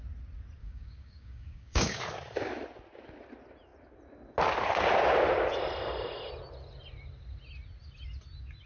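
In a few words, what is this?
handgun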